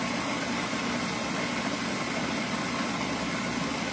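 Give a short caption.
Electric food processor motor running steadily, blending a soaked-cashew and coconut cheesecake filling until smooth, with a steady high whine over a low hum.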